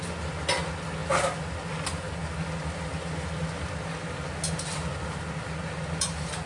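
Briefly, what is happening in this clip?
Kitchen cooking sounds over a steady low mechanical hum: a few sharp clinks of utensils against a stainless pan and bowl as glass noodles are added.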